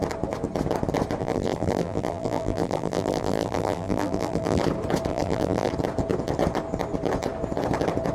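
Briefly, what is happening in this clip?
Fireworks display.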